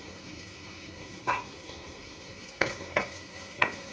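Sliced onions and green chillies frying in oil in a kadai, a steady soft sizzle. From about one and a half seconds in, a wooden spatula stirs them and knocks against the pan four times.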